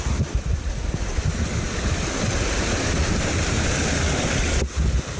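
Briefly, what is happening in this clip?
Small mountain creek running over boulders and little cascades, a steady rush of water, with wind buffeting the microphone.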